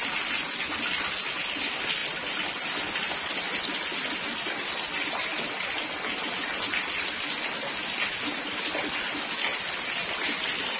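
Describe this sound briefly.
Heavy rain pouring down, with runoff streaming off a corrugated roof and splashing onto the ground: a steady, dense rush of water.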